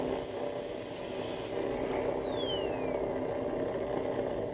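High-pitched whine of an NSK high-speed handpiece spinning a carbide end mill against a rotating diamond lap, grinding the cutter down to a needle point. About one and a half seconds in, the whine falls steeply in pitch as the handpiece winds down, over the steady hum of the VFD-driven lap motor.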